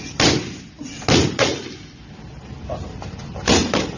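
Boxing gloves striking focus mitts in quick combinations: sharp smacks, two near the start, two more about a second in, and a fast two or three near the end.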